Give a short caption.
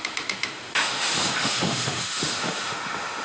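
A steel chisel is driven into wood with rapid hammer taps, cutting out a round boss on a wooden bicycle seat.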